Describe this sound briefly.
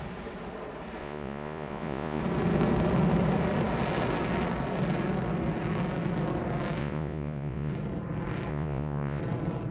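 Fighter jet passing in afterburner.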